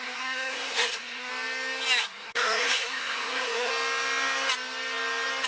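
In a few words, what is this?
electric planer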